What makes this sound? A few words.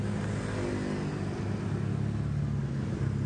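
vehicle engine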